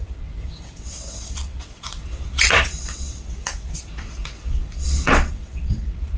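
Small scissors snipping through a doll's rooted hair close to the scalp: two sharp snips, one about two and a half seconds in and one about two-thirds of the way through, with fainter ticks and rustles of the hair between them.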